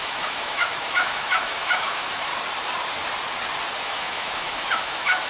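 Wild turkeys calling: two series of four short notes each, about three a second, one half a second in and another near the end, over faint outdoor hiss.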